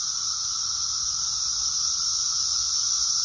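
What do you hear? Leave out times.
Chorus of 17-year periodical cicadas: a loud, continuous high buzzing drone with a lower steady tone beneath it, swelling and easing only slightly.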